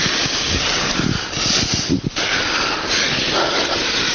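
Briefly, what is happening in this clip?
Dry fallen leaves rustling and crunching continuously as a person wades and kicks through a deep pile of them.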